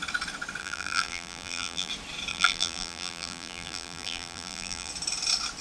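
Jackhammer chatterbait (bladed jig) being reeled through the water, heard underwater: its metal blade gives a faint, thin buzzing rattle, clearest in the first second or so.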